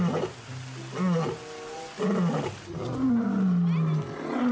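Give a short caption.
Lions roaring.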